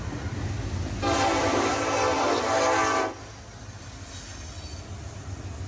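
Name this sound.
train horn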